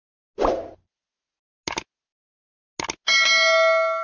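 A short knock, two quick double clicks, then a loud bell-like metallic ding that rings on for over a second with several steady tones.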